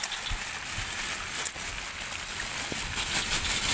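Steady hiss of rain falling on forest leaves, with a few faint light taps.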